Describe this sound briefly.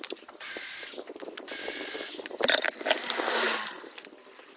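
Handheld corded electric polisher with a foam buffing pad.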